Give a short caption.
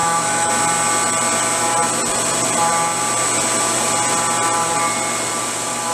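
CNC milling machine spindle running, with a small end mill cutting detail into a 52100 tool-steel coin die: a steady high-pitched whine over several steady lower tones.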